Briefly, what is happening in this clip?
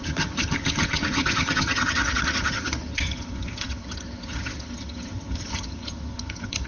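Steak knife sawing back and forth through a fatty rib steak, the blade scraping on a wooden board in runs of quick strokes.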